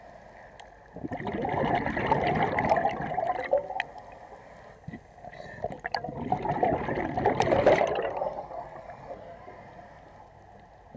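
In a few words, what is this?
scuba bubbles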